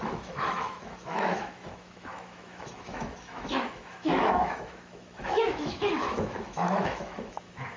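Two Doberman dogs play-fighting, giving short barks and yelps in an irregular string of bursts.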